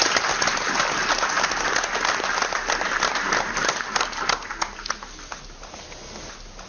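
Audience applauding: many hands clapping together, thinning out and dying away about four and a half seconds in.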